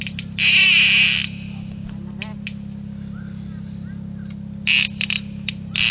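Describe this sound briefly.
Spinning-reel drag buzzing in bursts as a hooked fish pulls line off the bent rod.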